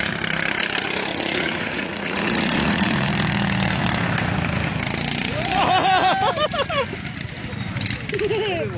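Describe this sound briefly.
Small engines of two racing ride-on lawn tractors running hard around a grass course, their sound swelling and dipping as they drive.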